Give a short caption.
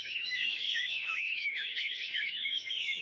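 Many caged cucak ijo (green leafbirds) singing at once in a contest, a dense unbroken chorus of overlapping high chirps and trills.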